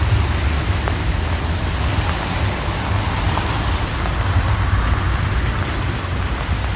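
Wind rumbling on a phone's microphone over a steady hiss of rain and traffic on wet roads. The hiss swells for a few seconds in the middle.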